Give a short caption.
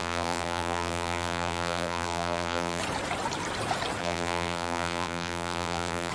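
Water of a small stream flowing steadily, an even trickling and splashing with no tune or birdsong over it.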